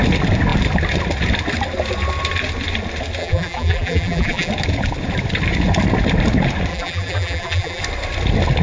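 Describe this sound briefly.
Scuba regulator breathing heard underwater through a GoPro housing.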